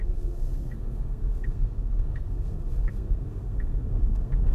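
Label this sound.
turn signal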